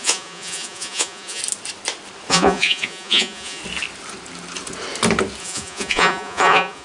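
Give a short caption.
Small irregular clicks and clinks of metal and plastic parts being handled as a Shimano DX PD-M647 clipless pedal is put back together.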